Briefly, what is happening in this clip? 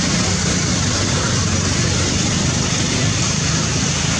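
Steady outdoor background noise.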